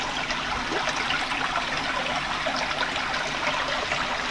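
A stream trickling steadily, running water with no let-up.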